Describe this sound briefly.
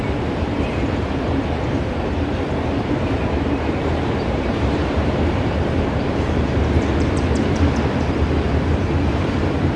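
CSX freight train rolling past steadily, its cars making a continuous low rumble.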